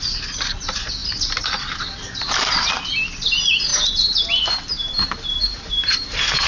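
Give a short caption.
Several songbirds singing and chirping.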